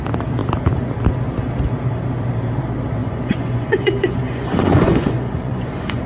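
Steady low hum with a few faint clicks; about three and a half seconds in, three short high chirps in quick succession, then a brief rustle of bedding.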